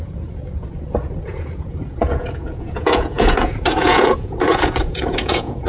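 Steel handgun lock box being shut and locked with its key: a string of sharp metal clicks and rattles, with keys jangling, that starts about two seconds in and is densest over the last three seconds.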